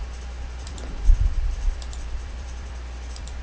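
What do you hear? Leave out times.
A few scattered computer mouse clicks over a steady low hum.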